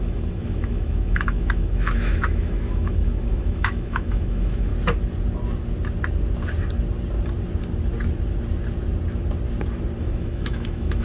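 Scattered light plastic clicks and scrapes as fingers pry the plastic protective inserts out from the sides of an HO-scale model locomotive, over a steady low background hum.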